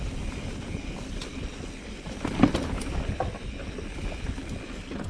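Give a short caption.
Electric mountain bike riding over a rough, rocky trail: steady rumble of tyres on stone and gravel with rattling from the bike and wind on the microphone.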